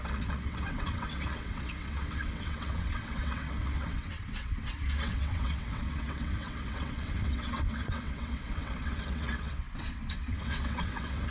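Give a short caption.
Takeuchi TB2150R crawler excavator working as it slews and moves its boom and bucket: a steady low engine and hydraulic hum with a hiss, and many light metallic clicks and knocks.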